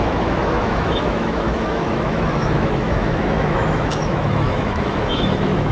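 Steady noise of busy city road traffic, cars and motorbikes passing on a multi-lane road.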